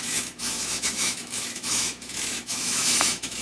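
Rhythmic rubbing or scraping, short strokes about two or three a second.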